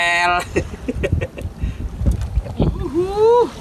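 A man's short exclamation, then a quieter stretch of sea water moving against a small wooden boat with a few faint knocks, and a voice rising in pitch about three seconds in.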